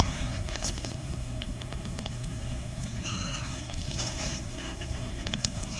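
Newborn kittens nursing: a soft, low purring, with two short, high, arching mews from a kitten, one about halfway through and one near the end. A brief rustle comes at the start.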